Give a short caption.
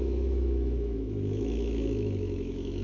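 Mitsubishi Lancer Evolution X's turbocharged 2.0-litre four-cylinder running through an HKS Hi-Power 409 exhaust. It idles steadily.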